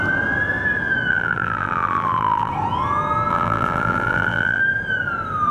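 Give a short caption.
Emergency vehicle siren wailing.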